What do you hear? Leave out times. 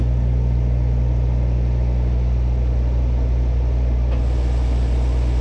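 CNC milling machine running with a steady low hum as its large spinning cutter head machines a metal motorcycle mirror blank.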